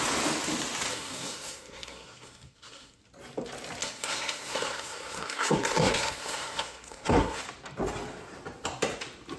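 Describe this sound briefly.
Cardboard gift box being handled and tissue paper rustling and crinkling as it is pulled out and unwrapped.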